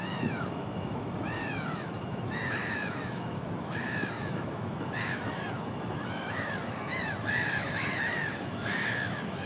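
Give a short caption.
A flock of black-headed gulls calling.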